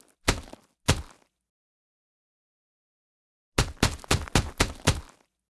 Sound effects > Animals
small raptor or creature like footstep sounds 06012025
custom sounds of raptor footsteps. can be used for small creatures, zombies or aliens.